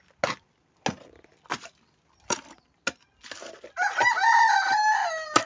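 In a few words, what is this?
rooster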